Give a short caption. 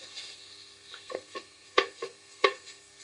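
Workshop handling noise from a paper towel being soaked with cellulose sealer and the bowl being handled. A faint rustle comes first.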